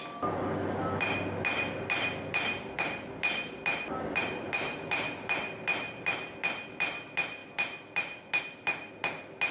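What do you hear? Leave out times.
Hand hammer striking a red-hot mild-steel bar on an anvil, knocking the corners off the hook's arm and cleaning up its taper.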